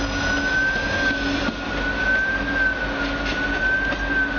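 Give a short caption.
TGV high-speed train rolling slowly over the station approach, its wheels squealing in several high tones with clicks over the points.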